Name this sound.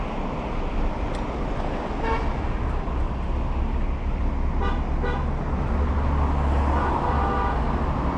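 traffic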